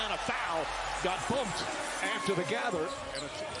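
Basketball broadcast audio: a ball being dribbled on the court in short repeated bounces, with a commentator's voice underneath.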